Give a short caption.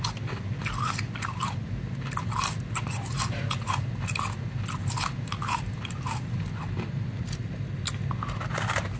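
Powdery ice being bitten and chewed.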